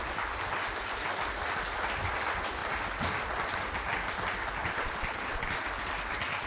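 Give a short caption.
A congregation applauding.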